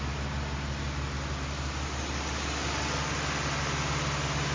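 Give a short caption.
Kongskilde suction grain blower running steadily, powered by a tractor: a low, even engine hum under a rushing hiss of air and grain being drawn up through the intake nozzle and pipes.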